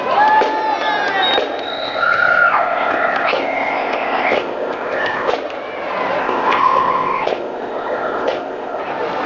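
Marching drumline keeping time between cadences: a single sharp drum crack about once a second, with spectators' voices between the hits.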